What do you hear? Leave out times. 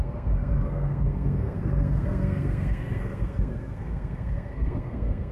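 Road traffic passing close by over a steady low rumble.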